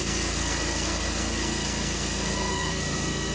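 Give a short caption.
AS Motor 901 walk-behind flail mower running steadily under load as it cuts through long, thick grass.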